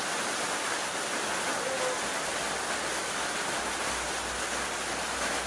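Steady rushing noise with no distinct events, and a low hum that comes in about halfway.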